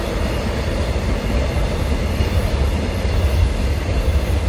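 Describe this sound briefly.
A container freight train rolling past with a steady, heavy rumble of wheels and wagons that fades as it draws away.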